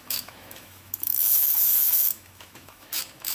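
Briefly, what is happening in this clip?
Zebco 733 Hawg spincast reel being worked by hand, its ratcheting mechanism clicking.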